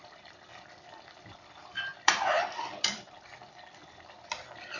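Metal spoon knocking against the side of a metal pressure-cooker pot while stirring a curry: one loud clank about two seconds in with a brief ring, a second a moment later and a lighter one near the end, over a faint steady hiss.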